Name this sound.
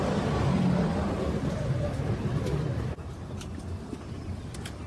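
airliner cabin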